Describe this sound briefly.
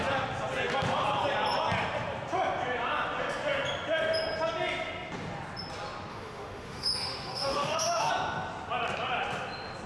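Indoor basketball game echoing in a large hall: a basketball bouncing on the wooden court, brief sneaker squeaks, and players calling out to each other.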